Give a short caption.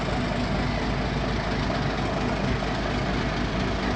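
Fishing boat's engine idling steadily at the quay, a low even hum.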